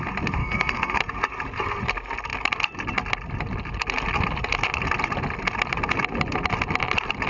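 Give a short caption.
Mountain bike riding down a loose rocky trail: tyres crunching over stones and the bike rattling with many small knocks.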